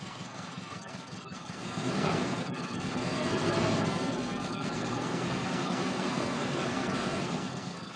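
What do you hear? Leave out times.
Isuzu NQR truck's four-cylinder diesel engine idling steadily, heard from inside the cab.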